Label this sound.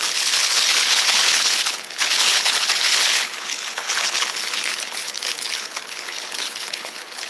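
packaging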